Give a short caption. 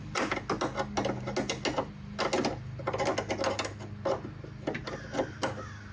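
An 11 mm open-end wrench clicking and tapping against a door handle mounting nut and the surrounding sheet metal inside a C3 Corvette door.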